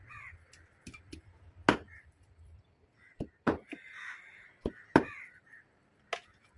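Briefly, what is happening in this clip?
Meat cleaver chopping a fish on a wooden block: sharp single knocks at irregular intervals. Bursts of harsh bird calls come and go between the chops.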